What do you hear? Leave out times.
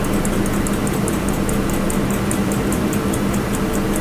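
Elgin hunter-case pocket watch movement ticking in rapid, even beats, its balance running freely while the pivots are freshly oiled.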